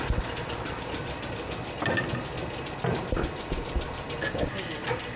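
Metal-spinning lathe running steadily with a copper disc clamped to its steel chuck, with about five sharp knocks scattered through it.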